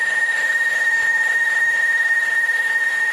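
Brushless motor of a converted mini lathe running the spindle at a steady speed, giving a steady high-pitched whine.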